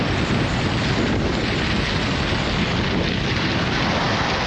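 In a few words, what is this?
wind noise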